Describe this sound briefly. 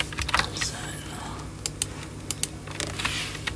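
Typing on a computer keyboard.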